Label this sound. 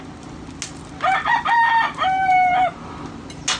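rooster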